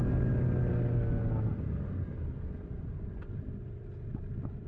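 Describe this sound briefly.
Rushing noise of water and wind.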